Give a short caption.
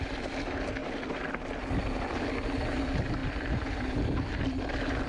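Steady wind rush over a chest-mounted action camera's microphone and the rumble of a Giant Fathom 2 hardtail mountain bike's tyres rolling fast over rocky dirt trail, with a constant low hum and brief dips in level.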